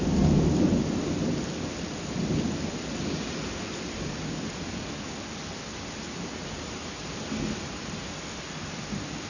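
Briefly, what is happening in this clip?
Thunder over steady rain.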